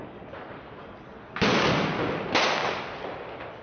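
Two loud firework bangs about a second apart, each dying away over about a second, following the fading tail of an earlier bang.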